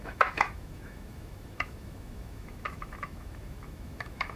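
Scattered sharp plastic clicks and taps from a pistol-grip RC car transmitter being handled and turned over in the hands: two louder clicks about half a second in, then lighter clicks spread through.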